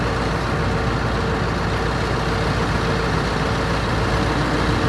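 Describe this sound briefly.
Scania R500's V8 diesel engine running steadily while driving the loader crane's hydraulics as the boom moves.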